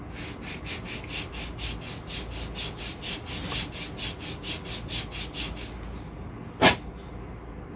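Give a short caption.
A hand rubbing a cold wax hair-removal strip down onto the shin.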